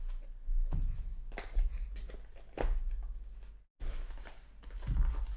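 Trading cards being handled and flipped through on a table: soft slides and rustles, with a few sharper taps about a half, one and a half, two and a half and five seconds in, over a low steady hum.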